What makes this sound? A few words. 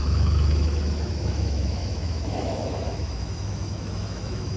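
engine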